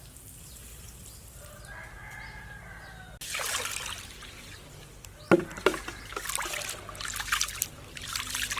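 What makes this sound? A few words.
rice washing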